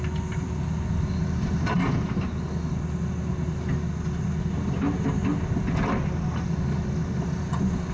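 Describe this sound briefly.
Tata Hitachi hydraulic excavator's diesel engine running steadily while its bucket digs and shoves broken rock, with irregular knocks and clatter of stones and bucket on rock.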